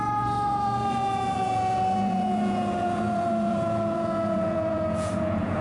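Federal Signal Q2B mechanical siren on a fire engine winding down, its wail sliding slowly and steadily lower in pitch until it dies out about five and a half seconds in. Engine drone and road noise from the passing truck remain underneath and carry on after it.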